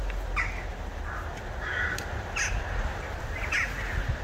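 Birds calling: about five short calls spaced out over a few seconds, over a low steady rumble.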